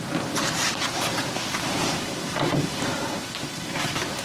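Tarot cards being handled and drawn from a deck: a few soft flicks and rustles of card stock.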